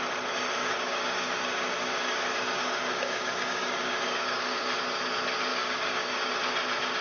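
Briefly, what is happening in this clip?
Drill press running, its quarter-inch bit cutting steadily down through a metal block held in a vise.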